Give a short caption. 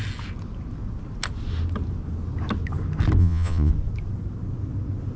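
A steady low rumble.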